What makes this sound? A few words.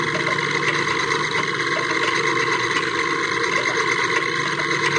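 machine tool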